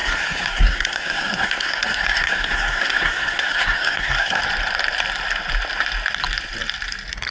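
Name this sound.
water splashing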